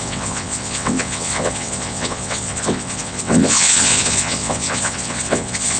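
Wood campfire crackling and popping, with a louder hiss about three and a half seconds in.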